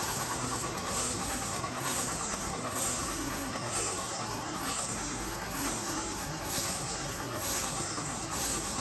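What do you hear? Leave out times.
2011 Nilpeter FB 3300 servo-driven UV flexo label press running in production, the label web feeding through to the rewind.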